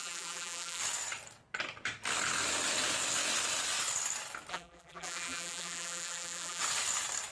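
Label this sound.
power tool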